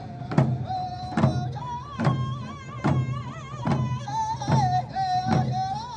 Financial District, San Francisco, CA, USA - drum circle performed by tribesman from Bay Area as a part of a protest rally against Keystone pipeline